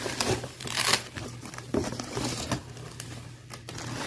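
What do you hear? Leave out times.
Plastic packaging crinkling and rustling in irregular bursts as a parcel is unpacked by hand: a plastic bag, inflated air pillows and bubble wrap being handled and pulled out of a cardboard box. A steady low hum runs underneath.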